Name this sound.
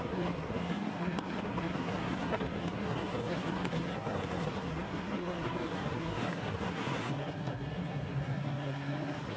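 engine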